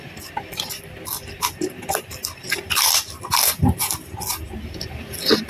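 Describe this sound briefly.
A person eating close to the microphone: chewing with irregular crunchy bites and wet mouth clicks.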